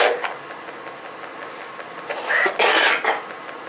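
A person coughing: a short cough right at the start and a longer one about three seconds in, over steady hiss.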